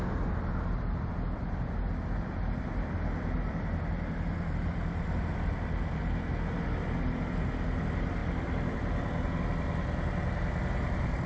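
Kenworth semi truck's diesel engine running at a steady idle, its low drone holding at one pitch.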